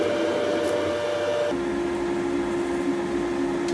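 Steady motor-and-blower whir of forge-shop machinery. A little under two seconds in, its hum shifts abruptly to a different pitch. A few faint clicks sound over it.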